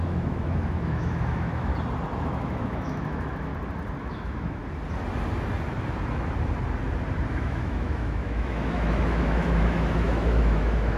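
Road traffic on a busy city street: a steady rumble of vehicle engines and tyres, swelling for a couple of seconds near the end as a heavier vehicle passes.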